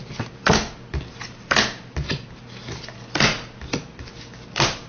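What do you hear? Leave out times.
Tarot cards being dealt one by one onto a hard tabletop.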